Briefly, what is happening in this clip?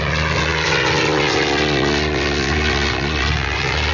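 Piston-engined propeller trainer aircraft flying low overhead in formation.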